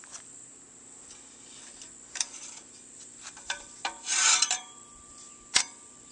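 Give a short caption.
A hand handling a metal solar-panel mount.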